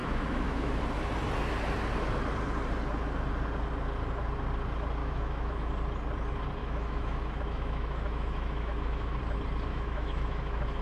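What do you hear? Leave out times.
DAF XF106 truck driving, its engine and road noise a steady, even drone with a strong low rumble.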